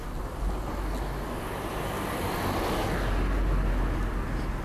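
A car passing by on the street: its tyre and engine noise swells to a peak about three and a half seconds in, then fades.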